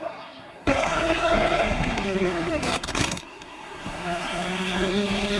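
Brushless electric motor of a Pro Boat Miss Geico 29 RC catamaran whining, faint and distant at first, then loud and close with rushing water from about half a second in. The pitch falls as the throttle eases, a brief burst of rough noise cuts in near the middle, then the whine climbs again as the boat speeds up.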